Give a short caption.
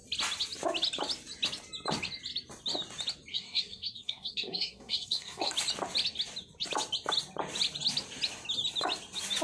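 Young chicks peeping over and over in short high-pitched calls, with a hen clucking among them.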